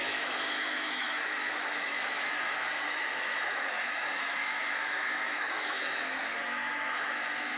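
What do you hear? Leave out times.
Four-stroke ATV engine running loud and steady under throttle while the quad is driven at speed, its pitch holding fairly level with small shifts now and then.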